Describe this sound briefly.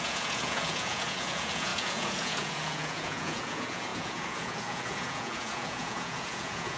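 Bathtub tap running full, water pouring steadily into a filling tub.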